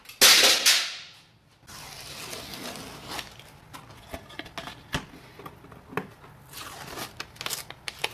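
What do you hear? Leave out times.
A couple of light clicks.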